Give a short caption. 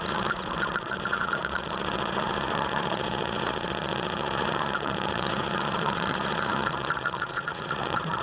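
Radio-controlled model boat's drive motor running steadily under way, picked up by a camera on its own deck.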